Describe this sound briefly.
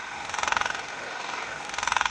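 Motorized spinning butterfly cat toy running, its small motor whirring steadily as the wire arm swings the butterfly round.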